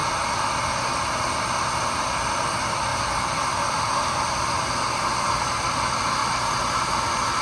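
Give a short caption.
Steady hiss of hot gas blowing from a BGA rework station's heating head while a reflow profile runs.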